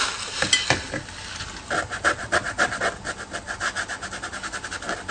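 A damp, short-bristled watercolour scrubber brush scrubbing back and forth on watercolour paper to soften painted edges, in quick rhythmic strokes that settle into a steady pace about one and a half seconds in.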